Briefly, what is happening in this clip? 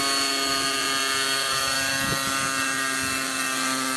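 Nitro-engined radio-controlled helicopter running, its small glow engine and rotor giving a steady high-pitched whine as it hovers low and sets down.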